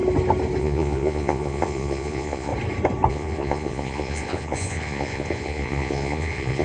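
Cabin noise inside an Öresundståg electric passenger train under way: a steady low rumble of wheels on rails, with scattered sharp clicks from the wheels. A steady hum fades out about two seconds in.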